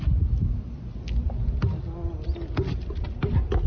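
A basketball bouncing on a concrete driveway: several uneven, sharp bounces, most of them in the second half.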